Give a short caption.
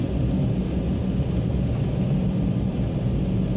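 Airliner cabin noise while taxiing: jet engines at idle and the rolling of the wheels make a steady low rumble and hum, with a faint thin whine over it.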